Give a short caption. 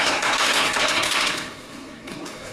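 Metal coins clattering in a coin pusher machine.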